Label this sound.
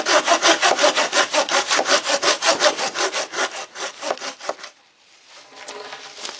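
hand saw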